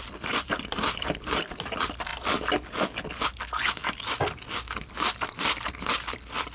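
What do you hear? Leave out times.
A person chewing and crunching food.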